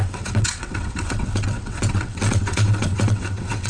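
Small screwdriver backing a screw out of a plastic toy casing: a run of light, irregular clicks and scrapes of metal on plastic.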